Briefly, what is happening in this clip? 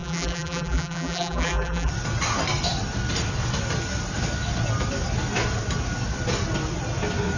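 Metal spatula clacking and scraping on a steel teppanyaki griddle, irregular clinks over a steady low background rumble.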